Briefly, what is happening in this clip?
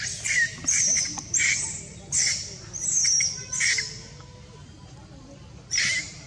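A baby monkey crying: about ten short, high-pitched shrieks in two runs.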